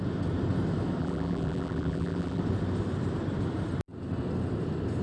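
Steady rumble of road and engine noise inside a car cruising on the highway. It drops out for an instant about four seconds in, then resumes.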